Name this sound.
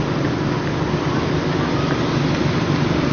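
vehicle engine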